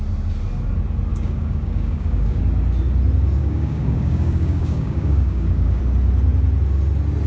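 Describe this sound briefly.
Diesel engine of an ADL Enviro 400 double-decker bus heard from inside the passenger saloon: idling steadily at a stop.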